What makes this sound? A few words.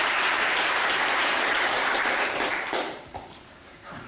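applause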